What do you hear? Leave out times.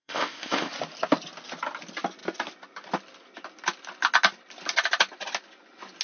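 Plastic bubble wrap and a large cardboard box being handled. There is irregular rustling and crinkling with many quick clicks and snaps as the wrapping comes off and the plastic packing straps are cut.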